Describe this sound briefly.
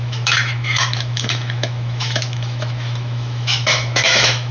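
Pokémon collector tin contents and their packaging being handled: scattered crinkles, clicks and taps.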